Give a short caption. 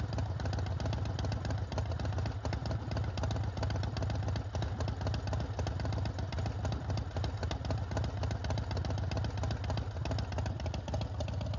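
Carbureted 117 cubic inch S&S V-twin of a Big Dog K9 chopper, breathing through a SuperTrapp exhaust, idling steadily with an even low rumble.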